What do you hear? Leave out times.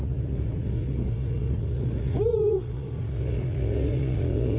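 Suzuki DR-Z125 dirt bike's single-cylinder four-stroke engine running as it is ridden, its note rising and falling with the throttle over and over.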